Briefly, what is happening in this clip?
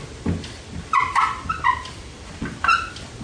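Dry-erase marker squeaking on a whiteboard as it writes: several short, high chirps in a quick cluster.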